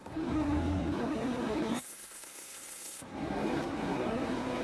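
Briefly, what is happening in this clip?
MIG welding a nut onto a steel foot plate: the arc crackles and hisses in several separate bursts over a steady hum.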